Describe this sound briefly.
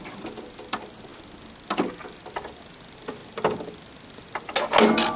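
Home-made mechanical disc recorder with its stylus on a spinning clear plastic CD-spindle lid.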